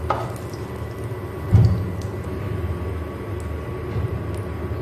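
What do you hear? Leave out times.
Oil sizzling in a non-stick wok as fried potato and green jackfruit pieces are lifted out with a spatula.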